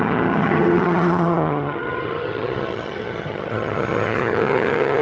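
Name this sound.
race car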